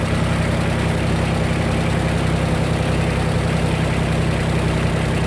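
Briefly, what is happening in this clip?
Kubota BX24 compact tractor's three-cylinder diesel engine running steadily while the tractor pulls forward and the loader bucket is lowered.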